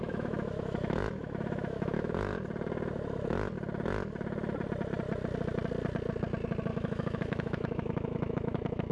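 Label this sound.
mini bike engine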